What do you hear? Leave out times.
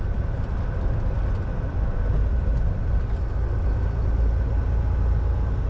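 Volvo semi truck driving, a steady low engine and road rumble with no change in pace.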